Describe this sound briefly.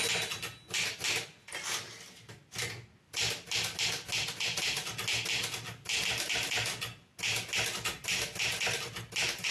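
Olivetti Studio 46 manual typewriter being typed on: rapid key strikes clacking in quick runs, broken by short gaps.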